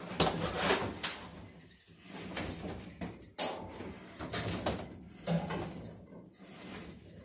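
Irregular scrapes, rustles and light knocks as electrical cable is handled and pulled along wooden wall studs during rewiring.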